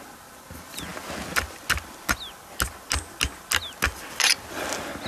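Ramrod seating a ball down a traditional muzzleloader's barrel: about nine sharp knocks over three seconds, the last one a short scrape.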